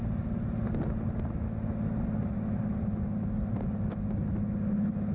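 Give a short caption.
Nissan 370Z's 3.7-litre V6 running through a Tomei Expreme Ti titanium exhaust, heard from outside the car.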